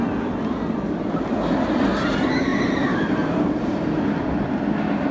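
Cedar Point's Raptor, a B&M inverted steel roller coaster, running its train along the track with a loud, steady rumbling roar. A higher tone rises and falls about two to three seconds in.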